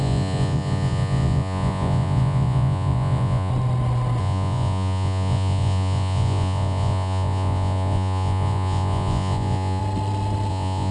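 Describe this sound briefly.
Motorcycle engine running at a steady road speed.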